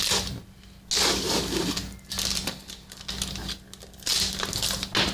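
Plastic wrapper of a beef stick being torn open and peeled back, crinkling in several bursts, the loudest about four seconds in.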